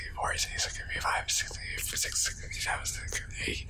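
Whispered speech only: a man whispering numbers in a steady count, with crisp hissing consonants.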